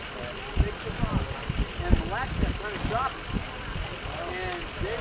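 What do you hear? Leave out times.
Distant, indistinct voices of several people calling out in short rising-and-falling calls.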